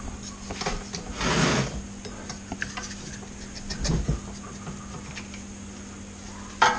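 Hands working the belt and pulleys of a ZJ4110 drill press under its open belt cover: scattered clicks, knocks and rubbing of metal parts, with a sharper clack near the end, over a faint steady hum.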